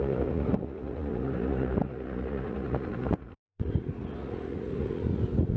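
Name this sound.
airplane engine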